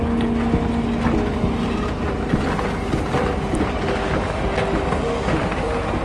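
Steady running of airport ground vehicles and aircraft engines on the apron, a droning hum whose lowest tone fades about one and a half seconds in, with scattered light clicks throughout.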